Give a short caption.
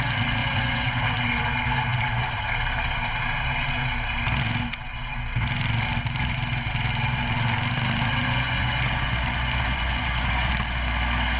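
Coleman CT200U mini bike's 196cc single-cylinder four-stroke engine running under throttle while being ridden, with a few brief dips as the throttle is eased off.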